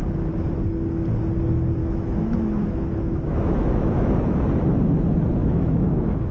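Wind rushing over the camera microphone of a paraglider in flight, a steady low buffeting that grows louder and brighter about three and a half seconds in.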